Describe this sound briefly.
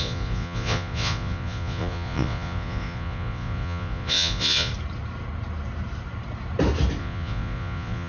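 Crockery and cookware: scattered sharp clinks and knocks, several in close pairs, as a ceramic plate is set down and food is tipped onto it from a metal wok. A low steady hum lies underneath.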